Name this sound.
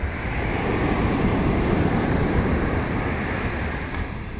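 ocean surf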